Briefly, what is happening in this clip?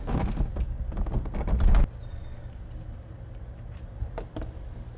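A car jack being pumped to lift the car.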